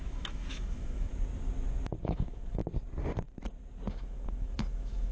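Low, steady rumble of a vehicle driving slowly on a rough dirt track. A run of sharp knocks and clicks comes in the middle, about a dozen over three seconds.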